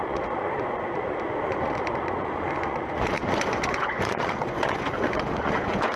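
Steady road and engine noise of a moving car as heard from inside it. From about two and a half seconds in there are rattling knocks, with two sharper bangs near the end.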